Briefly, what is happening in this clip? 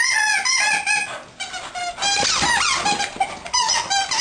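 A dog's squeaky toy squealing over and over as a beagle chews and squeezes it, each squeal sliding up or down in pitch.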